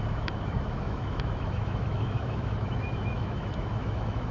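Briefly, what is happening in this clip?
Steady low rumble of distant road traffic.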